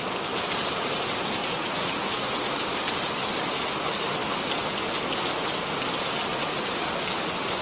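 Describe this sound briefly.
Steady rain falling: an even, unbroken hiss with a fine patter of drops.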